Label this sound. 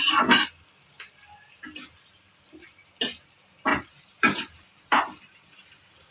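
spatula and wok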